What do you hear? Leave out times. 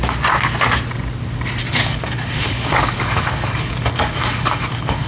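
Paper pages of a printed owner's manual being handled and turned: several short rustling bursts.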